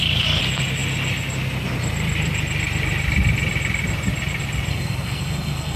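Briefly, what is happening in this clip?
Countryside ambience.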